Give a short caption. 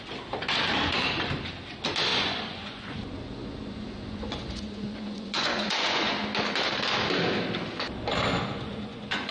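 The doors and mesh gates of a cage lift being worked open and shut: several rattling, clattering stretches with sharp knocks between them.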